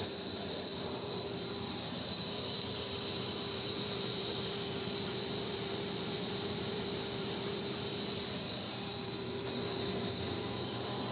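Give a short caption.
Screw air compressor running with a steady high-pitched whine over a mechanical hum.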